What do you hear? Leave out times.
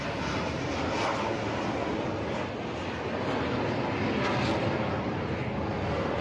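Aermacchi MB-339 jets of the Frecce Tricolori display team flying past, their turbojet engines making a loud, steady rushing noise.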